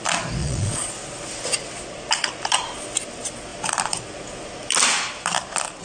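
Scattered light clicks and taps from handling an Arduino Uno circuit board and its battery leads on a workbench, with a soft thump about half a second in and a brief rustle near the end.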